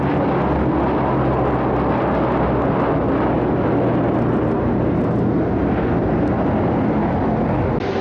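Lockheed C-130 Hercules's four turboprop engines running loud and steady, a drone with several held low tones. Near the end it cuts abruptly to the steady hum of an Airbus KC-30M tanker's jet engines, with a single held tone.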